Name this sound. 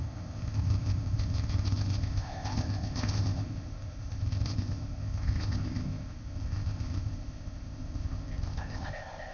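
jeep engine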